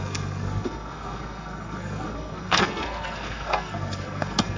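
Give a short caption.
Wheeled hydraulic excavator's diesel engine running steadily while its grab breaks into a tiled barn roof, with several sharp cracks and clatters of breaking roof tiles.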